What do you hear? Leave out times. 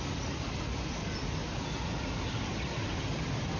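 Steady outdoor background noise with faint, scattered high chirps.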